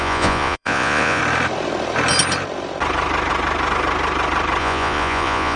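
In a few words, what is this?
engine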